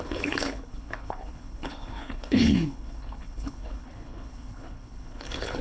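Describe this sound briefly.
Close-up eating sounds.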